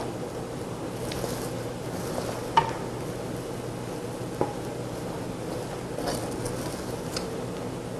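Wooden spatula stirring and turning over cooked rice and bean sprouts in a stainless steel pot: soft scraping with a few light knocks of the spatula against the pot, over a faint steady hiss.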